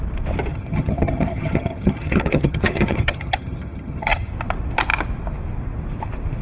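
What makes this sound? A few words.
trash rummaging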